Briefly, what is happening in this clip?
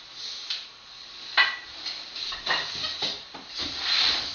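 Wooden rungs of a hanging rope ladder knocking as it is gripped and pulled on, a few sharp knocks among rustling.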